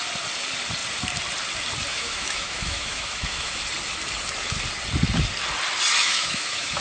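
Mrigal fish pieces sizzling and bubbling in oily tomato gravy in an iron karahi over a wood fire. Low knocks around four and a half seconds in and a louder burst of sizzle about five and a half seconds in come as the steel spatula moves the fish in the pan.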